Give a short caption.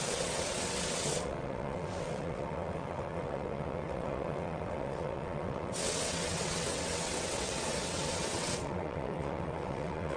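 Compressed-air paint spray gun hissing as it sprays a body panel, switching on and off several times as the trigger is pulled and released.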